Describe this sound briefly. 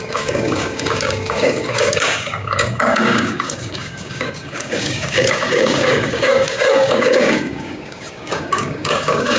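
Irregular clicks, scrapes and rubbing from handling wiring: stiff insulated electrical wires being bent by gloved hands and fitted into a submeter's metal screw terminals, with a hand tool clicking against the terminal block.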